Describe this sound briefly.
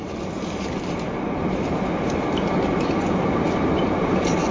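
Steady low rumble inside a car cabin, with a few light clicks of forks against glass mason jars as salad is picked out.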